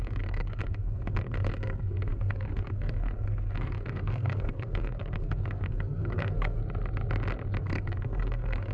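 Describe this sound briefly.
Wind buffeting the microphone of a mountain biker's action camera while riding on a paved road: a loud, steady rush heavy in the bass, with tyre noise and many short clicks and rattles from the bike.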